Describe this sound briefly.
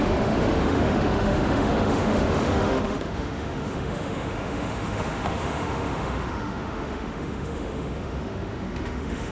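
DSB IC3 diesel multiple unit moving past at low speed, a steady drone of its engines mixed with wheel and rail noise.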